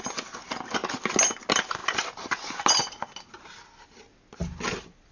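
Small metal router accessories, including a metal parallel fence with guide rods, clinking and rubbing as they are handled in a cardboard box, along with paper and cardboard rustling. The clatter is dense for about the first three seconds, then thins out, and a dull thud comes about five seconds in.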